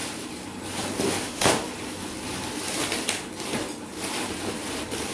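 Scattered faint clicks and light knocks from a small hand-turned popcorn drum being worked over a burner, with one sharper click about one and a half seconds in.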